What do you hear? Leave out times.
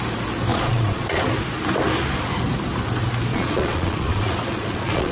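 Spatula stirring and turning cooked rice in a non-stick kadai: soft scraping with a few sharp knocks of the spatula on the pan.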